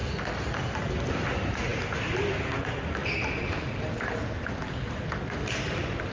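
Table tennis ball clicking sharply and irregularly off bats and tables during rallies. Behind it is the steady hubbub of voices and play in a large hall full of tables.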